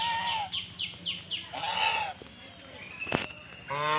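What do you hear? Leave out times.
Domestic geese honking.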